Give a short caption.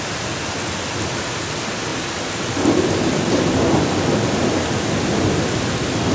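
A thunderstorm: steady rain falls while thunder rolls in long low rumbles.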